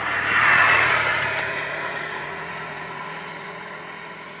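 A motor engine passing by, loudest about a second in and then fading slowly.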